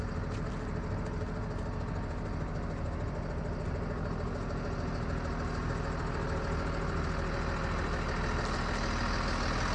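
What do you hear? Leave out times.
Fendt 926 Vario tractor's six-cylinder diesel engine running steadily, heard from inside the cab.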